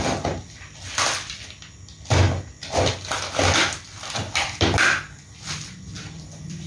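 Hands handling a taped cardboard box: irregular scrapes, taps and thumps, with a dull thump about two seconds in and a sharper knock about four and a half seconds in.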